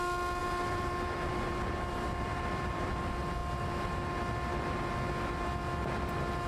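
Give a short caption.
SweepWings Flinch flying wing's electric motor and propeller starting up.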